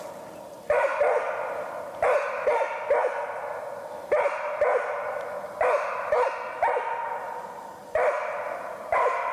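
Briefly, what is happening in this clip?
Hunting dog barking repeatedly at a pine marten it has treed, holding the animal in the tree for the hunter. The barks come in quick runs of about five.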